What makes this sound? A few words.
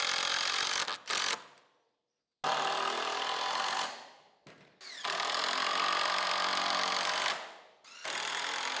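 cordless drill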